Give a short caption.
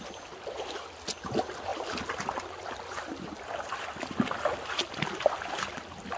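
Creek water running steadily over a shallow riffle.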